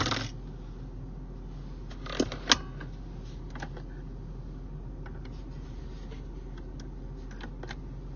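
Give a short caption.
Hand working the lidded compartment in a 2002 Jaguar XJR's centre console.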